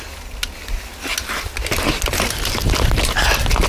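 Mountain bike clattering over rough trail, with quick irregular knocks and rattles over a low wind rumble. Quieter for the first second or so, then the rattling grows denser and louder.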